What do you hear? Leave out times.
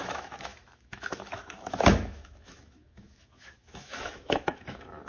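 Corrugated cardboard shipping box being torn and pulled open by hand: scraping and rustling of cardboard flaps.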